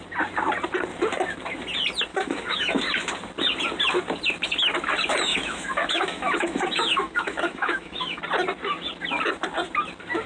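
A flock of young hens clucking and chirping, with many short, downward-sliding calls overlapping one after another.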